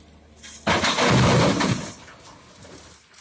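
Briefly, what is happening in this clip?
A bucketload of gravel dumped from a Komatsu PC200-6 excavator into a Canter dump truck's bed.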